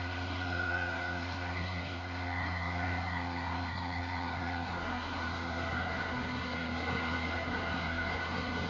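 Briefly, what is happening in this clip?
Honda 4514 lawn tractor's liquid-cooled engine being cold-started after sitting five or six months.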